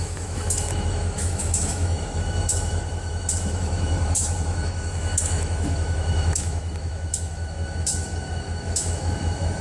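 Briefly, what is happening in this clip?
Diesel freight locomotives rolling slowly past: a steady low engine drone, wheels clicking regularly over the rail joints, and a faint high wheel squeal.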